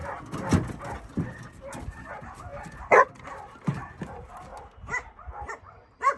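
A dog barking: one loud bark about two and a half seconds in, then shorter barks, with a quick pair near the end. A few dull low thumps in between.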